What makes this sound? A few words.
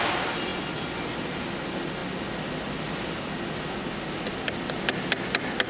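chisel and mallet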